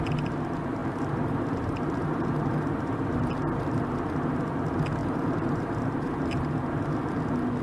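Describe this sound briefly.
Road and tyre noise heard inside a Honda Freed Hybrid's cabin as it drives.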